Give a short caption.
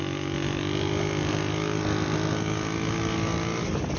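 WSK motorcycle's two-stroke single-cylinder engine running as it is ridden over a rough dirt track.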